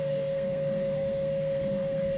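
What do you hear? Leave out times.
Vacuum cleaner running steadily with a high, even whine, drawing on the air conditioner's condensate drain line to pull water out and test for a clog.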